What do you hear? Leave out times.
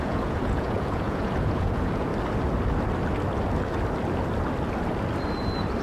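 Shallow water running steadily over rocks.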